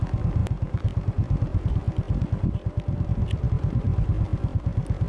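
A motor vehicle's engine running with a fast, even low throb, with a few faint clicks over it.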